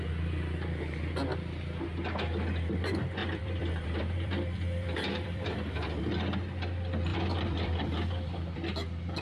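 Heavy diesel machinery running with a steady low engine drone, with scattered sharp knocks and clatter over it.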